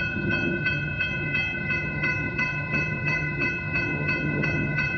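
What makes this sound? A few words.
crossing bell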